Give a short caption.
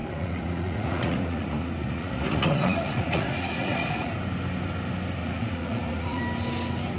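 Caterpillar hydraulic excavator's diesel engine running steadily, its hum fading and returning as the arm and bucket work under changing load. A couple of sharp knocks come through.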